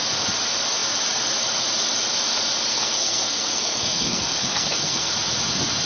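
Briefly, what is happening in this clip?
Steady, high-pitched drone of insects, slowly growing a little louder.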